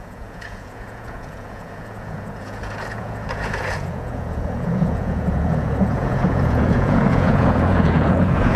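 Short-wheelbase Mitsubishi Pajero 2 driving up a snowy track on off-road tyres, its engine getting steadily louder as it approaches and draws level.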